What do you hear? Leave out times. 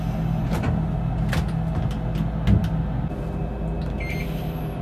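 Hitachi top-loading washing machine running with a steady low motor hum, with a few sharp knocks as its lids are shut.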